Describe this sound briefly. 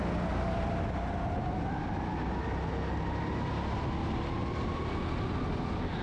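Go-kart engine racing at high revs.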